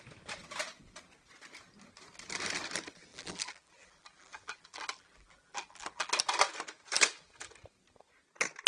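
Plastic Nerf dart blaster being handled and reloaded: a run of irregular clicks and clacks from the magazine and priming mechanism, with one loud, sharp knock about eight and a half seconds in.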